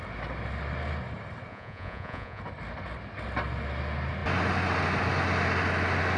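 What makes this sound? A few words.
bulldozer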